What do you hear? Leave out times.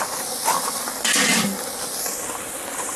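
Burger patties sizzling over lit charcoal on a kettle grill.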